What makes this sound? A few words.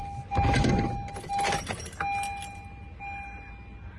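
car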